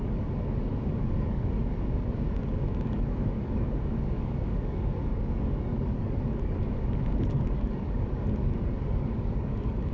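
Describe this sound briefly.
Car driving at road speed, heard inside the cabin: a steady low rumble of engine and tyres on the road.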